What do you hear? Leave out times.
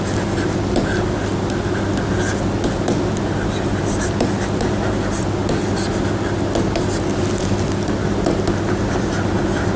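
Pen stylus tapping and scratching on a tablet surface while handwriting: an irregular scatter of light sharp ticks.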